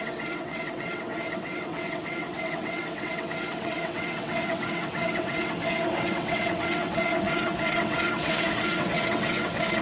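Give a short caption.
Laser engraving machine raster-engraving a granite slab: the laser head shuttles back and forth.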